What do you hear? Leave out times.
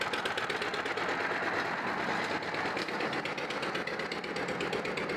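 A diesel engine running steadily: a loud, even mechanical clatter that holds the same speed throughout.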